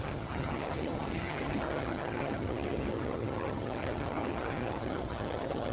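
Wind buffeting the microphone, with the rushing scrape of edges sliding over packed snow while riding downhill at speed.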